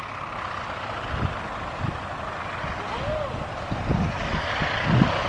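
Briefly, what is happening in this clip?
Radial engine of a Stearman biplane running at taxi power, growing steadily louder as the plane comes closer.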